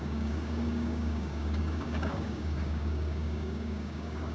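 Diesel engines of Volvo crawler excavators running with a steady low drone as the machines work, with a short hiss about two seconds in.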